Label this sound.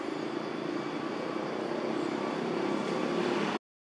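ambient noise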